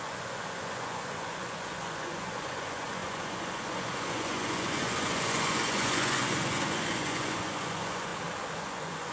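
Audio from a video playing through a smartphone's loudspeaker during a speaker test: a steady rushing noise that swells louder about four and a half to seven and a half seconds in.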